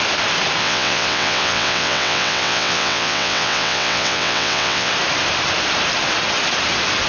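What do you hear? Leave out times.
Heavy rain pouring steadily onto corrugated metal roofs, a dense even hiss.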